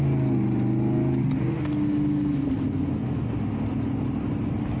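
Car engine running hard under acceleration, heard from inside the cabin; its note shifts in pitch about one and a half seconds in, then holds steadier.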